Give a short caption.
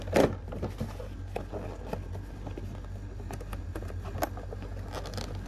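A cardboard box being opened by hand: clicks and crackles as the flap is worked loose.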